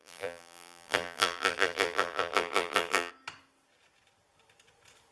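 A flat-tip screwdriver being tapped with a hammer, wedging it under the lateral adjustment lever of a Stanley Bedrock plane frog to pry the lever off its pivot pin. One sharp tap, then a quick run of about a dozen taps at about five a second, which stop about three and a half seconds in.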